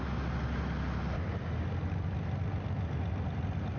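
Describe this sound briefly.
Heavy diesel engines of Topol-M road-mobile missile launcher trucks running as the vehicles move off, heard in several cut-together shots.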